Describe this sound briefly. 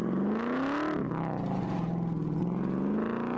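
TVR Griffith 500's 5.0-litre V8 driven hard: the revs climb and fall back again and again.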